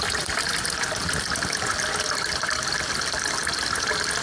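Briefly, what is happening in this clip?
Spring water trickling from a short metal pipe spout into a small pool below, a thin steady stream with small splashes where it hits the surface.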